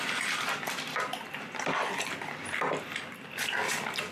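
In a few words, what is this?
eating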